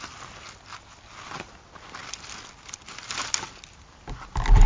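Dry twigs and dead branches crackling and snapping as a hand rummages in a brush pile, in scattered small clicks, followed by a louder thump and rustle near the end.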